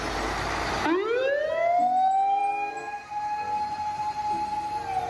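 Fire engine siren winding up about a second in, from a low pitch to a steady high wail, holding, then starting to wind down near the end. Before it comes about a second of loud rushing noise.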